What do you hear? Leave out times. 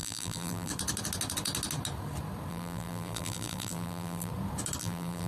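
Metal palette knife spreading and folding thick acrylic paint.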